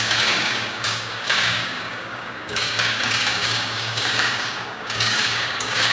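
Marbles and small balls rolling and swirling around the plastic funnel bowls of a toy marble run: a continuous whirring rumble that swells and fades every second or two as balls circle and drop through the holes.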